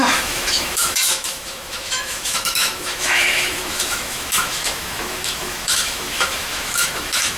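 Metal tools clinking against a bicycle's rear cassette: a chain whip and a lockring tool being handled and fitted onto the sprockets to take the cassette off for cleaning. Scattered sharp clicks, a dozen or so, irregularly spaced.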